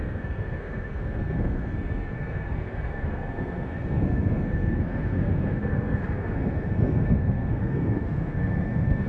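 Strong wind buffeting the microphone in an uneven rumble, over the distant drone of a Fuji T-7 trainer's turboprop engine as the aircraft climbs away.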